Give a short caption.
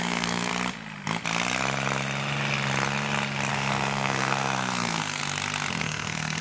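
Kubota L3608 tractor's diesel engine running hard through a loud aftermarket exhaust. Its pitch sags under load and climbs back several times as it pushes soil, with a few very short breaks.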